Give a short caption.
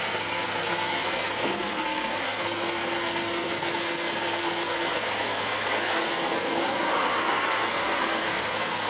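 Terex backhoe loader's diesel engine running steadily, with a steady whine over it while the loader arms raise and tip the bucket.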